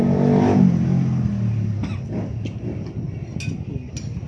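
A motor vehicle's engine passing by, its hum swelling and then falling in pitch as it fades over the first two seconds. A few light clinks of cutlery on plates follow near the end.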